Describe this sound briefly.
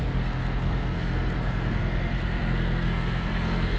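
Steady low drone of idling diesel truck engines.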